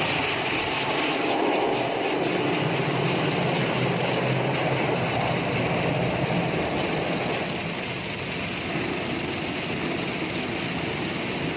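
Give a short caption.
Automatic car wash heard from inside the car: big spinning wash brushes scrubbing across the windscreen and body under spraying water, a steady rumbling, swishing wash noise.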